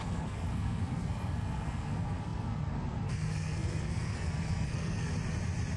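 Steady road and engine noise inside a moving car at highway speed, mostly a low rumble. The higher hiss drops away about a third of half a second in and comes back abruptly about three seconds in.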